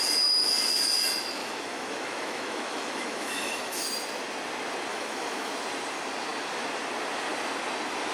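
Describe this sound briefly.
Autorack freight cars rolling past on the rails, a steady rumble of steel wheels on track.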